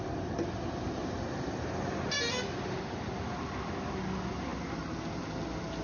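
Heavily loaded lorry's diesel engine running as it crawls round a tight hairpin bend. There is a short, sharp burst about two seconds in.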